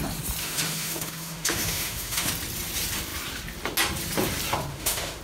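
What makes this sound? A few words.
knocks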